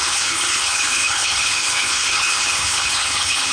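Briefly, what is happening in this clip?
A rotary power tool spinning a fine-grit sanding disc against floor tile: a steady motor whine with the hiss of the disc.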